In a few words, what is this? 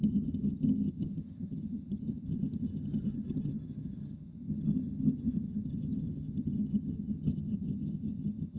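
microphone grille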